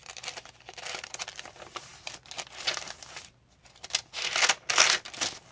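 Paper rustling and crinkling as the pages of a handmade junk journal are turned and its tucked cards and cardstock pieces are handled, with a run of louder rustles near the end.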